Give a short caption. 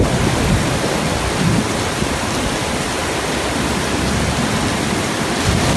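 Heavy rain pouring down in a windstorm: a steady hiss of rain on wet pavement.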